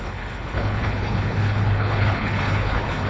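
A single sharp snip of shears cutting through a rubber gasket, then, about half a second in, the steady low hum of a vehicle engine starts and runs on.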